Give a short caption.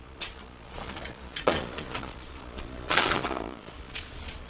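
Knocks and clatter of equipment being handled in the back of a van, over a low steady hum.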